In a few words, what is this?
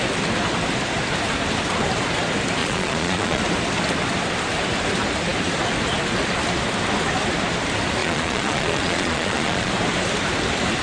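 rain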